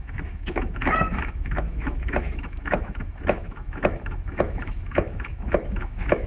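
Short metallic clacks, about three a second, from a hydraulic rail-weld trimmer worked by hand on a freshly welded, still red-hot rail joint, over a low steady hum.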